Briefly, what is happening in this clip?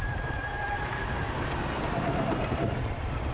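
Electric go-kart motor whining at full drive, its pitch rising and falling again and again as the kart speeds up on the straights and slows into the corners, over a heavy low rumble.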